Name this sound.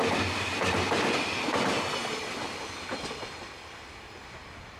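train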